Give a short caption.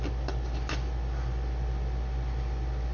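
Scattered light clicks and taps of a small black plastic radio case being handled and turned over.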